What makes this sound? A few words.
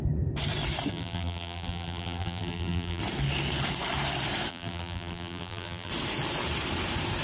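frying fish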